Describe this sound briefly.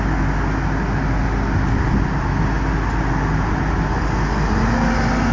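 Volvo EC300E tracked excavator's diesel engine and hydraulics working as its demolition grab tears into timber and brick rubble.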